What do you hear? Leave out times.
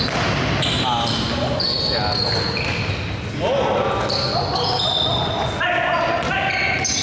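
A basketball being dribbled on a wooden indoor court, with repeated sharp bounces, mixed with players' voices calling out during play, echoing in a large sports hall.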